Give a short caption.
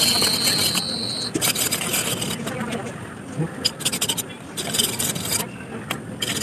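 Knife shaving and splitting thin bamboo sticks: a few sharp cracks early on.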